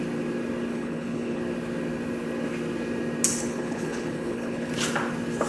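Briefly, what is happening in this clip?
A steady low hum with several fixed tones, over which comic books and their plastic bags are handled.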